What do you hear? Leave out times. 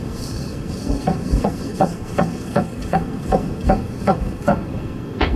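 Japanese gyuto chef's knife rough-chopping garlic on a wooden cutting board.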